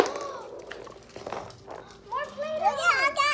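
A small child's high, wavering voice, excited babbling or squealing, in the last second and a half, after a few light clicks and handling noises.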